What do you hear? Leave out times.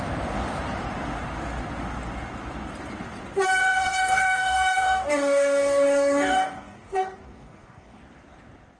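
Class 45 'Peak' diesel locomotive running past with its Sulzer diesel engine, the engine noise swelling as it draws level and easing as it moves away.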